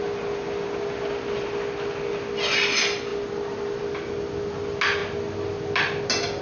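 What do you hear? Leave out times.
Spoon and fork clinking against a plate during a meal: a scatter of short, sharp clicks.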